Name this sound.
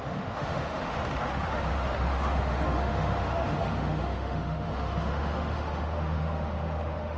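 tractor engine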